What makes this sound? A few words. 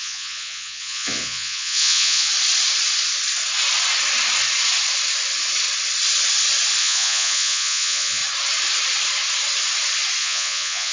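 frying food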